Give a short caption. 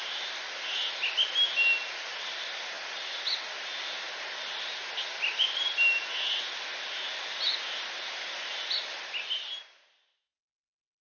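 Birds chirping, repeating short high calls over a steady rushing hiss of outdoor ambience.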